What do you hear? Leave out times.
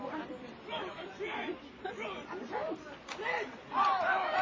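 Indistinct chatter of several voices talking over one another.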